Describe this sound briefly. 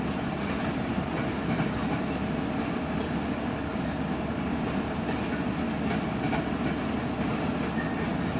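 Freight train cars rolling steadily past, wheels clacking over the rail joints.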